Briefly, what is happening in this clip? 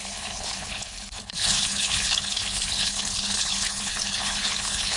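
Masala-coated fish pieces shallow-frying in hot oil in an earthenware kadai, a steady crackling sizzle.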